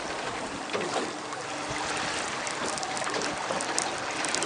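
Water washing against a boat's hull: a steady wash of noise with a small click just after the start and scattered faint light ticks.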